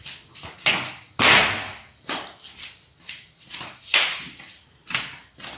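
A child's bare feet landing and stepping on a hard marble-tiled floor: a series of sharp thumps, the loudest about a second in, each with a short echo.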